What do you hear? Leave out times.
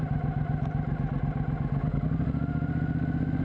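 2009 Triumph Speedmaster's 865 cc parallel-twin running through a stainless exhaust on the move.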